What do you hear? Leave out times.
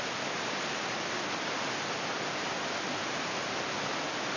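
Loud, steady rushing of a whitewater mountain torrent pouring through a narrow rock gorge.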